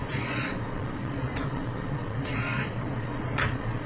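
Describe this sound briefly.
Homemade crawling robot moving slowly.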